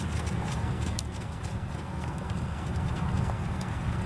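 Hoofbeats of an American Quarter Horse mare loping on arena sand, a run of sharp footfalls that thins out after the first second or so, over a steady low rumble.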